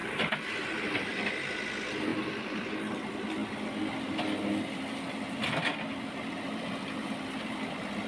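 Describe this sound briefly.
Diesel engine of a JCB 3DX backhoe loader running steadily as the machine works, with a couple of sharp knocks.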